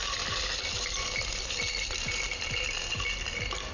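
Ice being poured from a metal cup into a glass blender jar over pineapple chunks: a steady rattling clatter of ice on glass and metal.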